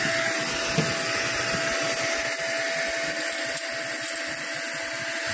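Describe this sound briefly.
Monster handheld vacuum running with its hose and crevice tool attached: a steady motor whine over a rushing hiss of air drawn through the nozzle, at full suction.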